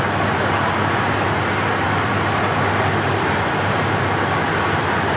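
KiHa 40 diesel railcar running, a steady low engine hum under even rail and running noise.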